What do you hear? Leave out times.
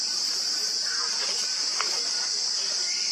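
Steady high-pitched drone of rainforest insects, with scattered short bird calls rising and falling over it.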